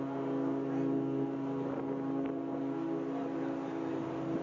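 A steady low drone with several overtones from the cruise ship Pacific Venus, heard from its deck over wind on the microphone; the lowest part of the drone cuts off near the end.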